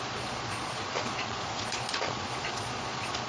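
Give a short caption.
Irregular light clicks and taps from a cat scrambling and pouncing on carpet while it chases a laser dot, over a steady hiss.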